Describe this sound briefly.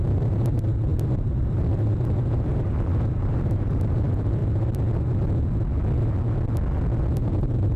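Steady low rumble and hiss picked up by an outdoor nest camera's microphone, with faint scattered clicks.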